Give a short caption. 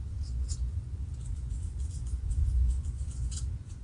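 A fine-tooth plastic comb scraping the scalp between locs to lift dry dandruff flakes.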